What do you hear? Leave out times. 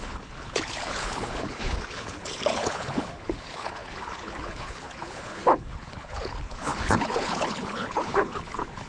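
Water splashing and sloshing around stand-up paddle boards on a river, with wind buffeting the microphone.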